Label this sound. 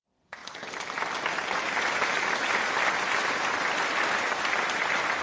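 applause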